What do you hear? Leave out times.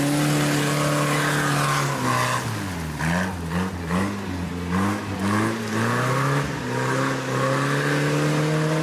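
UAZ-469 off-roader's engine labouring through deep mud.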